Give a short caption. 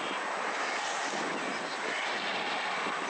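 Ducks calling.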